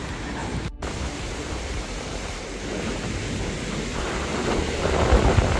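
Wind buffeting a GoPro's microphone with a low rumble, over the wash of sea surf; the rumble grows louder about four and a half seconds in. The sound cuts out for a moment about half a second in.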